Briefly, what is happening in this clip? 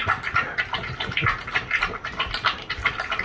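A flat-faced (brachycephalic) dog lapping water from a raised bowl.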